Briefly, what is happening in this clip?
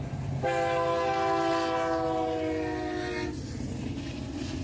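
The lead CN SD70M-2's Nathan K3L five-chime air horn sounding the long-long-short-long grade-crossing signal, the final blast held longest, over the steady ringing of a level-crossing bell. The diesel locomotives' rumble grows, and after the last blast the train passes close by, with wheels clacking over the rails.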